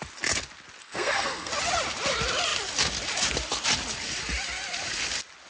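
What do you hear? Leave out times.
Nylon tent fabric rustling and a zipper being worked as the inner tent is set up.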